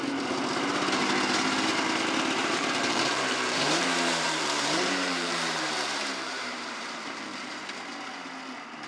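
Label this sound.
snowmobile engine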